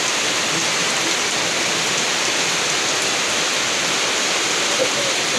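Steady rain falling on a muddy dirt yard and garden plants: an even, constant hiss of rain.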